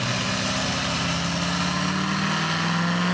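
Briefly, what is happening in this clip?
C6 Corvette Z06's 7.0-litre LS7 V8, fitted with aftermarket heads and cam, making a full-throttle chassis-dyno pull. It idles.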